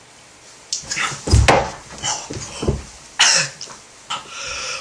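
A boy coughing, gasping and sputtering from the burn of a swallowed shot of Tabasco hot sauce, in a string of sudden bursts that begin about a second in. A heavy thump comes near the start of them.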